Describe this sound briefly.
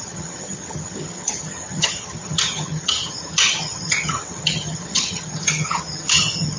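Close-miked eating: irregular wet clicks and smacks of chewing with the mouth, along with fingers squishing and mixing rice and curry on a plate. A low steady hum runs underneath.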